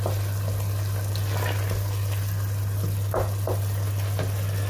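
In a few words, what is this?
frying food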